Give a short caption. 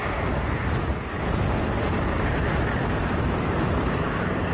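Lava fountain jetting from a volcanic spatter cone's vent.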